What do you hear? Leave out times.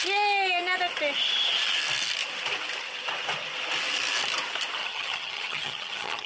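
Wind and water rushing past a sailboat under way at sea.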